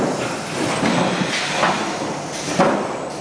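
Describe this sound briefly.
Industrial 180-degree panel turning unit with roller conveyors running: a steady motor hum under irregular clanks and knocks from the machine.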